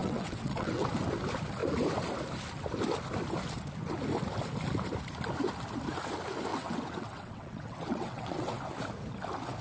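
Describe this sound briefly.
Shallow river flowing steadily.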